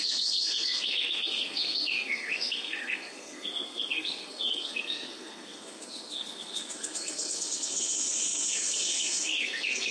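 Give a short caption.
A dense chorus of birdsong, many chirps and trills overlapping, swelling and fading several times.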